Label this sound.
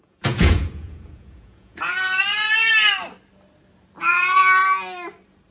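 cat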